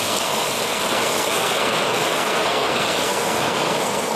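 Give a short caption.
Shark vacuum cleaner running steadily with its hose and crevice tool, sucking fine dust and wood shavings off carpet.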